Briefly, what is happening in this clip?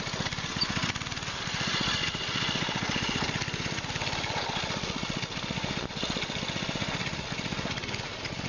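A go-kart's small gasoline engine running steadily with a rapid, even putter as the kart is driven around.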